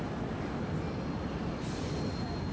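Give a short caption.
Electric city tram rolling along street rails into a stop over busy street noise: a steady low rumble.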